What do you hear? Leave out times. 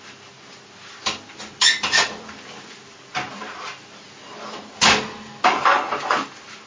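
A scatter of sharp knocks and clacks, as of hard objects being picked up, moved and set down. They come singly and in short clusters.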